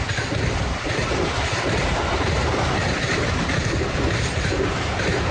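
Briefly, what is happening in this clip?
Freight train of container wagons passing close by: a steady rumble and clatter of wheels on the rails.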